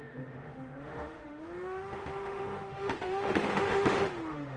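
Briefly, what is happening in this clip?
Mazda RX-7 FC drift car's rotary engine revving up and down over and over as it slides.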